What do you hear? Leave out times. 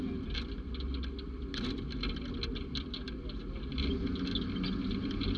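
Utility vehicle's engine running steadily, with frequent clicking and rattling over it.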